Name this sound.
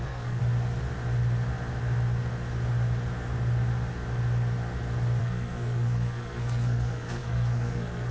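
machine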